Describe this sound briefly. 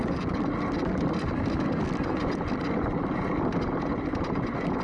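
A motor running steadily at an even speed, a constant drone with a rushing noise over it.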